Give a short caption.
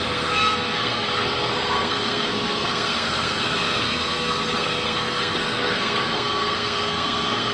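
Sawmill band saw running and ripping a hardwood log into planks: a loud, steady noise with a constant whine.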